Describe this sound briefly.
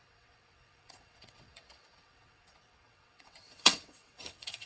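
A plastic VHS clamshell case being handled.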